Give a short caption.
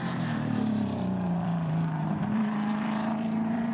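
Group A touring race car engines heard from trackside.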